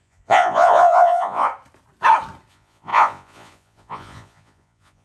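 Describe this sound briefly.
A dog barking over and over.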